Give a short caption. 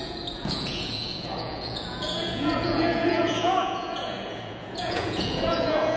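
Live basketball game sound in a gymnasium: a basketball bouncing on the hardwood court among players' voices calling out, in a reverberant hall.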